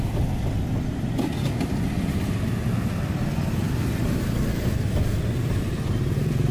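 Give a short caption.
Street traffic noise: a steady mix of motorbike and car engines.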